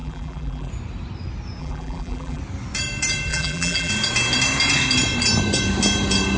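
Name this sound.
crossing bell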